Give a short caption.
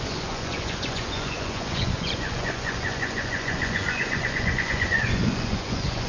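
Steady rush of running water, with birds calling over it.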